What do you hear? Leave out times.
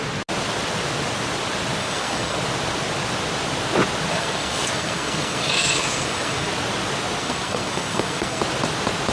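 Steady rushing background noise outdoors.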